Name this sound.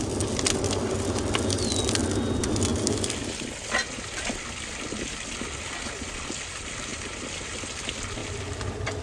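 brushwood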